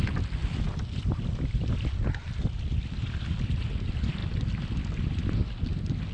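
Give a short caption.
Gusty wind buffeting the camera microphone in a heavy, uneven low rumble, over water washing against a sailing kayak's hull.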